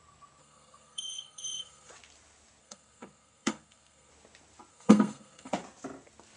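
Elegoo Mercury Plus wash and cure station beeping twice about half a second in as its 30-second UV curing cycle ends, with a faint steady hum from the unit that stops soon after. Then a few clacks and knocks, the loudest about four and a half seconds in, as the plastic cover is handled and lifted off.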